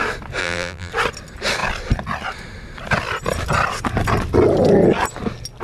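White curly-coated dog growling in play as it lunges and jumps about, with scuffling and sharp knocks throughout.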